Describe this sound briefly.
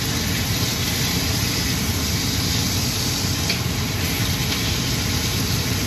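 Pork frying without oil in a stainless steel pan, sizzling steadily while a utensil stirs it, with a few light clicks of metal on the pan. A steady low hum runs underneath.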